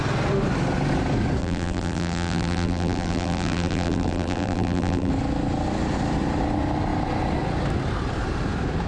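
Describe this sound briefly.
Royal Enfield Meteor 350's single-cylinder engine and exhaust running steadily at cruising speed, its pitch rising and falling a little with the throttle.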